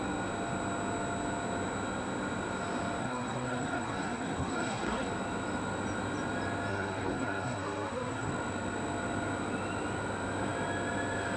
Soundscapes > Urban
Splott - Water Tower Electrical Hum 02 Police Siren - Splott Beach Costal Path
fieldrecording, splott, wales